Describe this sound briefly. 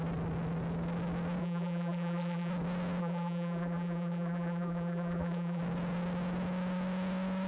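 Kawasaki Ninja parallel-twin motorcycle engine at cruising speed under heavy wind noise.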